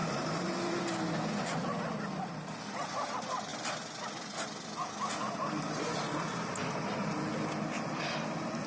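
A medium lorry's engine running as the lorry drives slowly away, under a steady outdoor noise with scattered light clicks.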